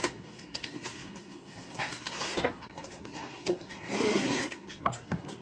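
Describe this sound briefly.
Close-up eating sounds: chewing and mouth smacks while handling food, with many sharp clicks and several short noisy bursts.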